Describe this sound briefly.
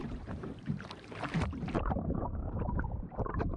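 Sea water splashing and rushing over an action camera as it goes into the sea.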